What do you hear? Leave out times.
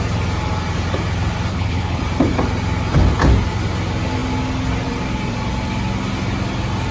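A 2006 Ford Focus's four-cylinder engine idling steadily.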